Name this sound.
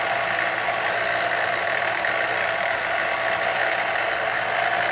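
mill-drill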